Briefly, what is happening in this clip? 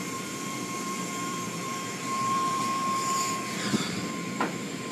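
Automatic tunnel car wash heard from inside a car: a steady noise of spraying water and wash machinery.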